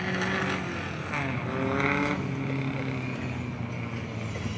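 Off-road competition vehicle's engine revving, its pitch rising and falling several times.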